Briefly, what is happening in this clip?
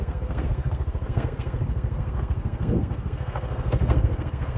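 Small motorbike engine running steadily at low speed down a rough, rocky dirt track, with scattered knocks and rattles as the bike jolts over the stones.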